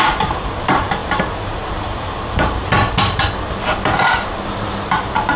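A knife blade struck and jabbed into the metal lid of a tuna can to open it. It makes a series of irregular sharp metallic knocks, about eight in all, some ringing briefly.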